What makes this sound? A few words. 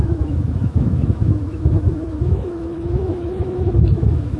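wind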